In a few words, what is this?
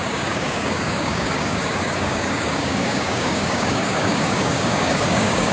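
stream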